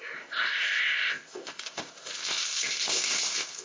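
A baby and an adult making playful noises: short squealing sounds near the start, then breathy, hissing noises and a louder burst of rustling and breath as the adult nuzzles the baby's face.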